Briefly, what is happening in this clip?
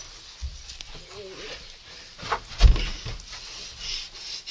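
Wrestlers scuffling on a wooden floor, with heavy thuds of bodies landing.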